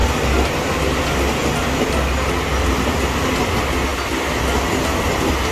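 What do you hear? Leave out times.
JR Hokkaido KiHa 281 series diesel limited express passing close by: its diesel engines running and its wheels rolling on the rails, a loud, steady rumble.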